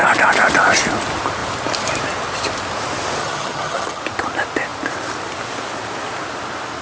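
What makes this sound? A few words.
whisper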